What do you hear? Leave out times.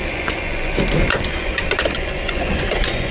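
Vehicle driving along a rough dirt track.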